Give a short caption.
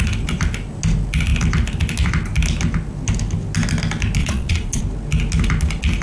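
Typing on a TGR Jane 2 CE mechanical keyboard with lubed Cream linear switches on UHMWPE stems, an FR4 half plate and BSP keycaps: a fast, continuous run of keystrokes broken by a few short pauses.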